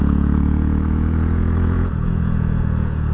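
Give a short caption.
Yamaha FZ25's 249 cc single-cylinder engine under way. Its pitch climbs repeatedly and drops back as the motorcycle accelerates and eases off.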